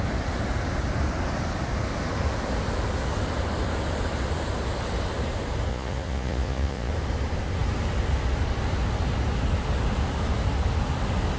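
Heavy storm surf breaking along the shore: a steady roar of waves with a deep rumble underneath.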